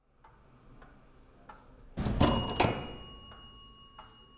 Uffculme, Devon, UK - Clocking in for work at Coldharbour Mill
This is a recording of the old "clocking in" mechanism at the entrance to Coldharbour Mill, a historic (and still working) yarn-spinning factory in Uffculme, Devon. I think to clock in to work at the factory you had a punch card which you marked by placing it in this big clock and hitting the lever, thus both stamping the card and producing this amazing (and very loud) sound!